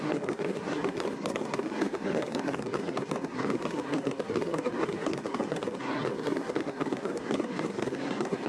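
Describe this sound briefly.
Aerial fireworks display in a dense, continuous barrage: shell bursts and reports follow one another so fast that they merge into one unbroken rattle, with no pauses.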